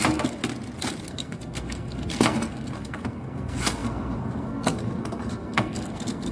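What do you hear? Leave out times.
Plastic clicks and snaps of miniature circuit breakers being unclipped from and pushed onto a DIN rail in a distribution board, irregular sharp clicks throughout, over a steady low rumble in the background.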